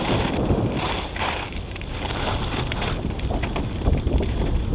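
Wind buffeting an action camera's microphone at high skiing speed, with skis hissing and scraping over hard-packed snow. The noise surges unevenly with the turns.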